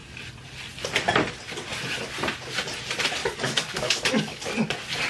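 Two people play-fighting at a table: a run of slaps, knocks and scuffling from about a second in, mixed with short grunting vocal sounds.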